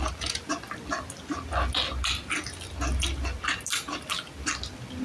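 A person chewing a mouthful of rice and salted fish, faintly, with many small irregular mouth clicks.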